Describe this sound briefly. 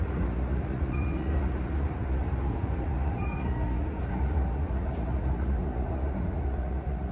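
Keihan 3000 series electric train running at speed, heard from the driver's cab: a steady wheel-on-rail rumble with scattered clicks, and a faint whine from its Toyo IGBT-VVVF traction equipment.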